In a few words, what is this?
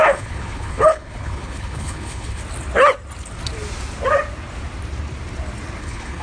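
dog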